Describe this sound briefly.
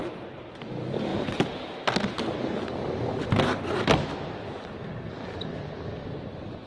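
Skateboards rolling over plywood ramps.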